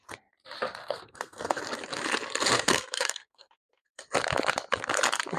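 Clear plastic packaging crinkling and crackling as it is handled and opened by hand, in two stretches with a short pause about three and a half seconds in.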